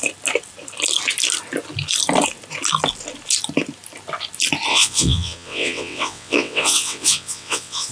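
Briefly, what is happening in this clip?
Close-miked eating: a person biting and chewing mouthfuls of food, with crunchy bites and many quick mouth clicks, irregular throughout.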